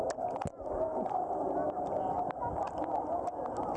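Muffled chatter of a crowd of swimmers inside a sea cave, with water splashing close by and scattered sharp clicks.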